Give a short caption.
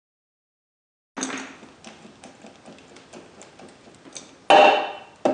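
Metal-on-metal clicks and clanks as the bevel gear box of an Allis Chalmers 310 lawn tractor is handled and fitted against its steel frame.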